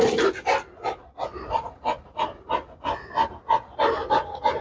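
A pit bull panting hard and fast, about three breaths a second, out of breath from the exertion of a training session.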